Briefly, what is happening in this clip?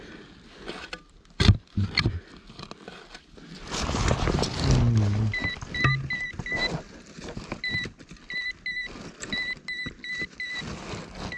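Shovel scraping and knocking in the dirt of a dig hole.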